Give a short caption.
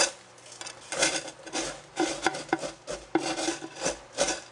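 Rinsed pumice gravel scooped up and poured from a substrate scooper into a glass aquarium, the small stones crunching and rattling against each other and the glass in a quick, irregular run of pours.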